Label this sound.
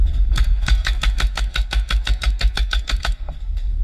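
paintball gun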